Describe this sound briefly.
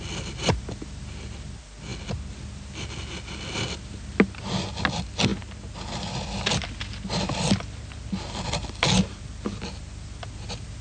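Bent carving gouges paring wood under hand pressure.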